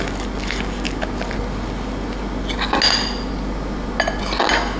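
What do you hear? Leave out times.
Silicone spatula stirring and scraping soft tart dough in a glass mixing bowl, quietly.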